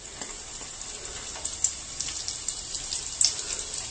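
Oats cutlets sizzling in hot oil in a frying pan as they are laid in one at a time: a steady hiss with small crackles, getting louder as more cutlets go in.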